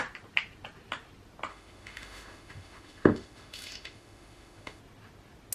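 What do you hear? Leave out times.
Hands unpacking a delivered parcel of posters: a string of sharp clicks and taps with light rustling of packaging.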